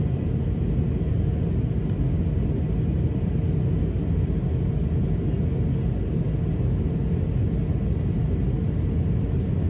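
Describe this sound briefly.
Steady cabin noise inside an Airbus A220-300 airliner: a low rumble of airflow and its Pratt & Whitney PW1500G geared turbofan engines, with a faint constant hum above it.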